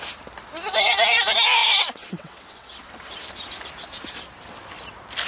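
A domestic goat gives one loud, wavering bleat about a second long, starting about half a second in.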